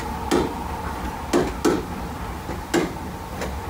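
About six short, sharp clicks at uneven intervals: a stylus or pen tip tapping against a touchscreen display while words are handwritten on it.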